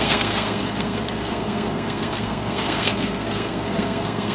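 Sliced steak and onions sizzling gently in a frying pan on a turned-down burner, a steady hiss broken by a few louder crackles.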